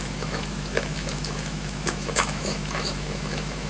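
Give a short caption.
Close-miked eating by hand: wet chewing and sharp mouth clicks of rice and spicy curry, with fingers squishing and mixing rice on the plate. Irregular crackly clicks come throughout, some much louder than the rest.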